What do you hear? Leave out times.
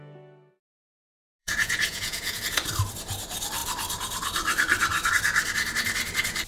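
Teeth being brushed with a toothbrush.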